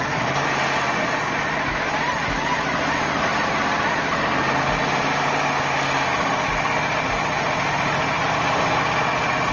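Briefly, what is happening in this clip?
Wood-Mizer LT40 Wide portable sawmill running steadily, its engine driving the band blade through a monkey pod log.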